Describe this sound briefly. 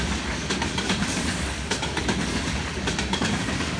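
Loaded freight train of covered hopper cars rolling past close by: a steady rumble of steel wheels on rail, with a regular clickety-clack as the wheels cross the rail joints.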